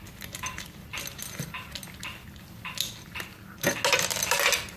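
A cat crunching dry kibble: scattered small crunches and clicks, with a louder run of crunching about four seconds in.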